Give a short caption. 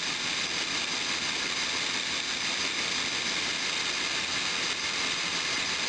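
Electric drill running steadily under light pressure, its 3/16-inch bit grinding slowly through the tough ceramic body of a water heater thermostat.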